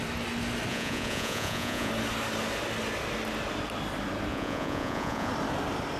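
Kawasaki Zephyr 1100's air-cooled inline-four idling steadily through a Kerker 4-into-1 exhaust. A broad rush of noise swells and fades about a second or two in.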